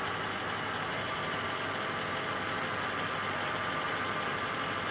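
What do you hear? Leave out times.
Steady mechanical hum with a faint high whine above it.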